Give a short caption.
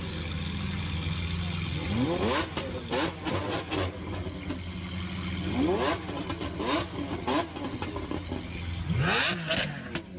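Lamborghini Aventador SV's 6.5-litre V12 idling through a Fi Exhaust valvetronic catback system.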